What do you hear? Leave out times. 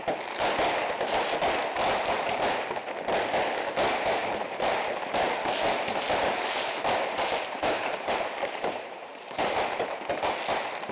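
Continuous barrage of fireworks and firecrackers.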